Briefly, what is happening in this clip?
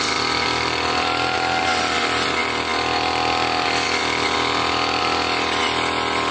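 Petrol brush cutter with a circular blade, its engine running steadily while the blade cuts through grass and woody saplings. The engine's pitch wavers slightly up and down.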